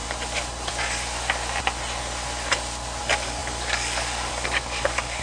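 Glossy pages of a photobook being turned and handled by hand: soft paper rustles and scattered light ticks at irregular moments, over a steady low background hum.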